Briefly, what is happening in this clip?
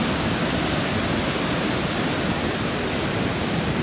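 Steady roar of rushing water from Niagara Falls, an even, loud rush without breaks.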